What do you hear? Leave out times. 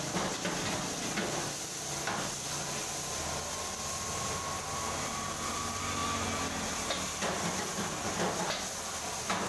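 Stir-frying in a wok over a high gas burner: a steady hiss of burner and sizzling food, with a metal spatula scraping and clanging against the wok many times.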